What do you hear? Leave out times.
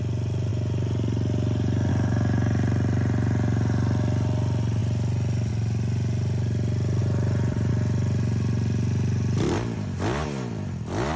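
GY6 four-stroke single-cylinder engine in a Honda Ruckus, running through a Yoshimura exhaust.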